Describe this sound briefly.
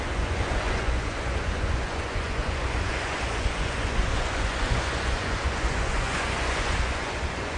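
Surf breaking on the shore.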